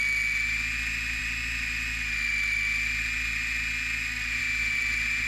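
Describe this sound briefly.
RC helicopter's motor and rotors heard from a camera mounted on the craft: a steady high whine that dips and rises slightly a few times, over a low rumble.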